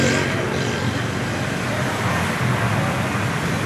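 Steady hum of road traffic, with a brief voice in the first half-second.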